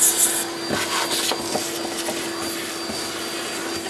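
Vacuum cleaner running with its hose nozzle held against a fuel pump electrical connector, sucking out the sand and debris gumming it up: a steady rush of air over a steady hum, with a brief louder hiss just after the start.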